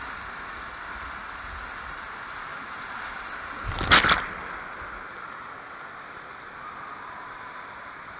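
Rushing water on an indoor tube water slide, a steady hiss, with a loud splash about four seconds in as the tube shoots out of the slide into the landing pool.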